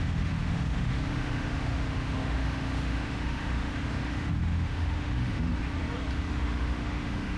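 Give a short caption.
Open-air background of indistinct voices over a low rumble.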